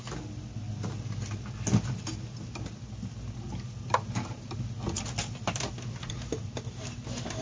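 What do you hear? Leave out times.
Scattered light clicks, taps and rustling of a phone being handled and plugged into its charger.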